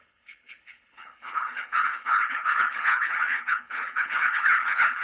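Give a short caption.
A flock of domestic ducks quacking.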